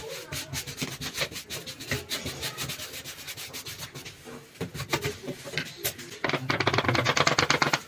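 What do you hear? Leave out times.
Paintbrush and hands rubbing and scraping on thermocol (polystyrene foam) cut-outs, with scattered clicks and taps.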